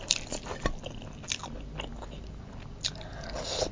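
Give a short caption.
Close-miked chewing and biting: a person eating buffalo meat curry and rice by hand, with many short mouth clicks and irregular louder bites.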